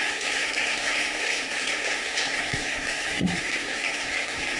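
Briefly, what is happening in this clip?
Audience applauding steadily, a dense patter of many hands clapping.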